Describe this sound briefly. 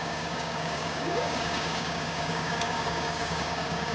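Lead diesel-electric locomotives of a freight train, a GE ES44AC and an EMD SD60, moving slowly forward as the train starts to pull out.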